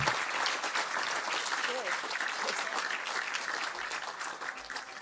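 Audience applauding, the clapping thinning and fading away over several seconds. A single sharp knock comes near the end.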